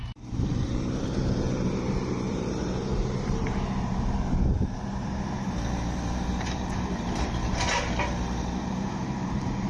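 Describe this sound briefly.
Kubota U17-3 mini excavator's three-cylinder diesel engine running steadily under hydraulic load as the bucket and thumb grip and pull a wooden fence post.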